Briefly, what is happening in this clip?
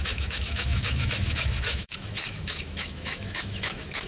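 Knife blade scraping scales off a grouper on a wooden board: a quick, even run of rasping strokes.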